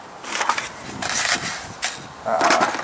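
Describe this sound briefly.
Hard plastic and metal gun magazines clacking against each other and against a plastic storage bin as a hand rummages through it: sharp irregular clicks with rustling between them.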